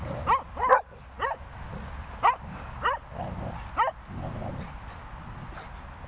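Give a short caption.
Dogs playing rough together.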